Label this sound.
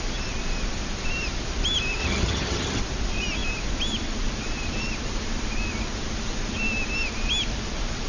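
bird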